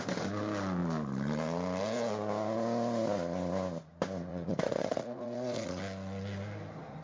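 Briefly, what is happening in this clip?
Rally car engine revving hard on a gravel stage: the pitch drops and climbs again as the revs fall and rise through gear changes.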